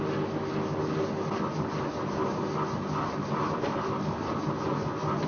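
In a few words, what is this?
stand mixer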